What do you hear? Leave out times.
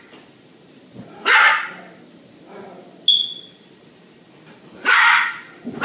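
Small white dog barking at a larger dog on the other side of a closed door: four loud, separate barks.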